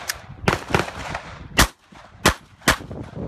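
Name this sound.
pistol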